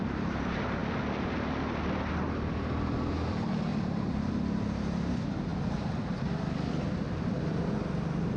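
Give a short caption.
Go-kart engine running hard, heard from on board as the kart laps the track, its note rising and falling with the throttle through the corners.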